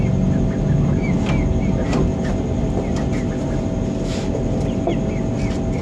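Chickens in a coop clucking, with a few short louder calls and many small high chirps over a steady background hum.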